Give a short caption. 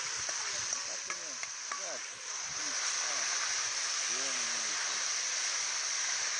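Seasoned meat sizzling in a pot of hot oil as it is tipped in and stirred with a spoon.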